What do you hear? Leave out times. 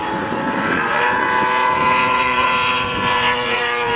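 Engine of a radio-controlled Pitts model biplane in flight.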